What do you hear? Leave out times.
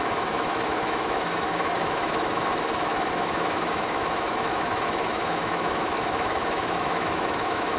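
Film projector running: a steady mechanical whirr and clatter of the motor and film transport.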